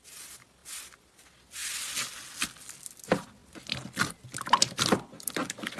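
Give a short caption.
Thick slime being pressed and kneaded by hand, giving irregular sharp clicks and pops as trapped air escapes.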